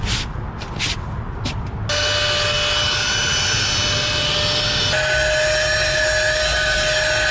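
Handheld cordless vacuum cleaner running with a steady whine as it sucks sand off a vinyl car seat. The vacuum starts about one and a half seconds in, after a few short brushing swishes of a hand across the seat.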